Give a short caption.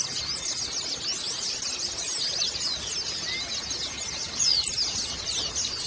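A flock of white-eyes (pleci) twittering, with many thin, very fast, high chirps overlapping in a continuous chatter.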